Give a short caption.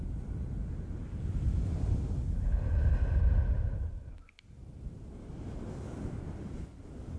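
Fingers rubbing and stroking a fluffy fur microphone windscreen up close.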